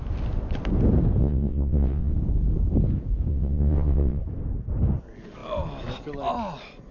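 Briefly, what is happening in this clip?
Wind buffeting the microphone.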